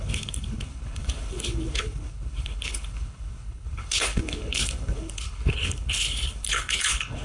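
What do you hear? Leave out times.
Plastic parts of a Blast Waves K7 air-conditioner deflector being handled and fitted together: the perforated plastic sheet rustles and the plastic bracket gives scattered light clicks.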